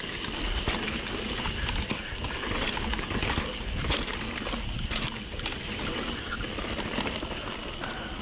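Mountain bike ridden fast downhill on a dirt trail: wind rumbling on the microphone, tyres rolling over the ground, and the chain and frame rattling with many small knocks.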